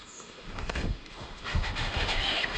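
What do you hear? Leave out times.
A few faint bird chirps.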